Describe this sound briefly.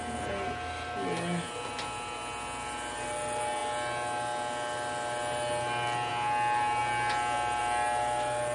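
Corded electric hair clippers running with a steady buzz while trimming the front of a hairline.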